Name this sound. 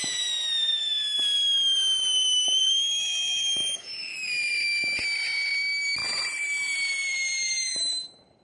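firework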